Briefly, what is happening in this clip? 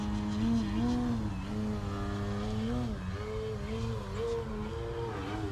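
Electric motor and 16x7 propeller of an Extreme Flight 60-inch Extra NG RC aerobatic plane, a steady drone whose pitch rises and falls several times as the throttle is worked to hold it hanging on the prop.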